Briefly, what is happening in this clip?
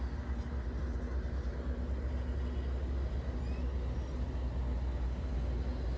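CSX diesel-electric freight locomotives passing at close range: a loud, steady low engine rumble with a held hum above it.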